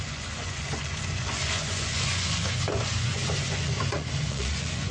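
Rice with kimchi and gochujang sauce sizzling in a wok as it is stirred with a wooden spatula. Two sharp knocks of the spatula against the pan come about three and four seconds in.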